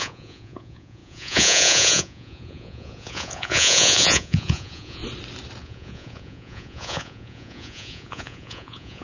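Two short rustling scrapes against a bed duvet, each about half a second long and about two seconds apart, followed by a couple of faint clicks.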